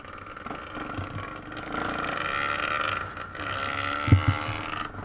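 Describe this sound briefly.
Yamaha TT600R's single-cylinder four-stroke engine running while riding a gravel track, its pitch and loudness rising and falling with the throttle.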